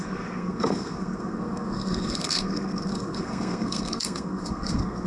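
Raw soft-shell crab torn apart by hand: faint wet crackling and squishing, with three small sharp snaps of shell, against a low steady hum.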